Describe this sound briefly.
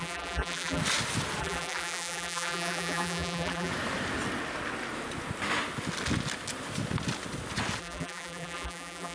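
Knocks, clicks and rustling from buckets and a sack of dry mortar being handled.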